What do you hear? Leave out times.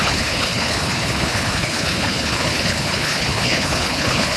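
Large waterfall plunging into its pool: a steady, loud rush of falling water.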